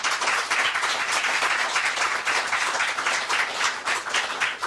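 Audience applauding: many hands clapping in a dense, steady stream that thins slightly near the end.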